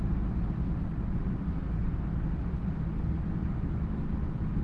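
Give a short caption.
JR 311 series electric train (motor car KuMoHa 311-2) running at speed, heard from inside: a steady rumble of wheels and running gear with faint whining tones.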